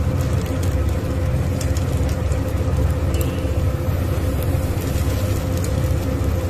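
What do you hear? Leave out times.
Cauliflower pakoras frying in hot oil: scattered light crackles and pops over a steady low hum.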